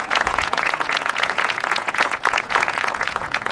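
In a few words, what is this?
applause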